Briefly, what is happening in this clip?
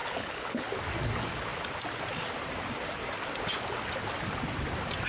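Stream water running steadily over rocks.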